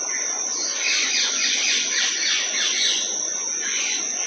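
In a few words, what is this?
bird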